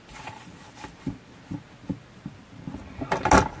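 Soft rustling and light taps of paper and card being handled on a craft table. About three and a half seconds in there is a single sharp knock, then a word of speech.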